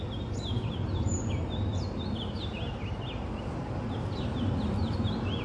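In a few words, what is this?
birds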